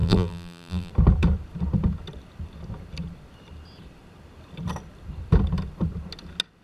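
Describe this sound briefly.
Fishing gear being handled aboard a kayak: irregular clicks, rattles and knocks, with hollow thumps against the hull. A clear plastic tackle box is taken up and rummaged through.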